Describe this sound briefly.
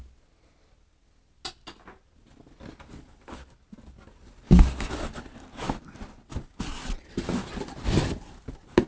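Cardboard shipping box being opened by hand: packing tape slit and torn, flaps scraping and rustling, and a smaller cardboard box pulled out, with scattered sharp knocks.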